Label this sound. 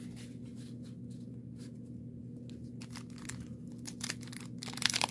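card pack wrapper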